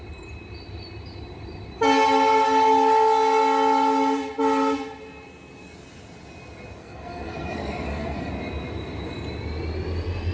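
WDP4B diesel locomotive's horn sounding one long blast of about two and a half seconds and then a short second blast. Then the locomotive passes close by, and the low hum of its EMD 16-cylinder two-stroke engine and the rumble of the wheels swell.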